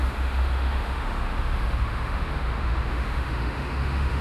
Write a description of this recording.
strassen- und bahnverkehr am stärksten befahrenen platz von köln - aufnahme: morgens, soundmap nrw: